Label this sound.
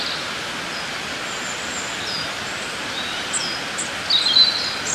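birds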